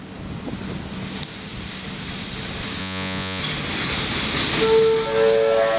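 Passenger train slowing to a stop: low running rumble and a building hiss, then from about four and a half seconds in, brake squeal in several steady high tones at different pitches.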